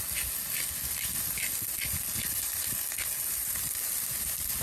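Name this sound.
frying onions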